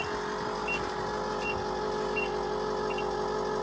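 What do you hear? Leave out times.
A truck's engine idling steadily in the cab.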